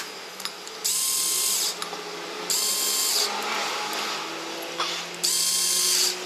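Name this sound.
power drill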